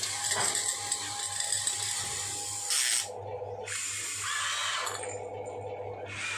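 Small electric gear motors of an RC toy excavator whirring as the boom and bucket move. The whir shifts several times between a higher hiss and a lower whine as different motions start and stop, with a short louder burst about three seconds in.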